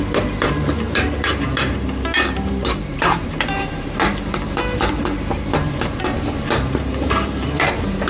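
Metal ladle stirring and scraping thick pav bhaji masala in a metal kadhai, with sharp, irregular clinks of ladle on pan, a few a second.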